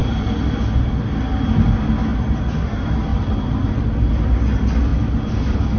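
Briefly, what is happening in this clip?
Elevator car travelling between floors: a steady low rumble and hum of the car in motion.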